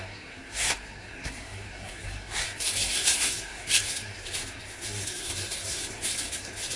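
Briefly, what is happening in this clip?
Dried seasoning shaken from a plastic packet onto raw chicken pieces in a baking tray.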